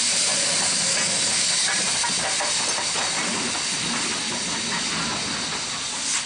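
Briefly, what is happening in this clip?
USA-class 0-6-0 tank locomotive (No. 300, DS238) moving at low speed.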